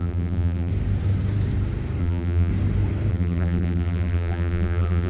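A steady low mechanical hum, with a few faint Pembroke Welsh Corgi puppy whimpers near the end.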